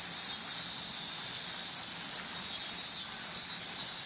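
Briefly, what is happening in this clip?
Chorus of cicadas: a steady, high-pitched shrill drone, with bouts of rapid pulsing chirps a little lower in pitch repeating over it.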